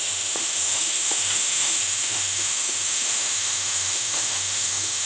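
Onion-and-tomato masala sizzling steadily in hot oil in a non-stick pan while a wooden spatula stirs it, with faint scattered scrapes and taps of the spatula against the pan.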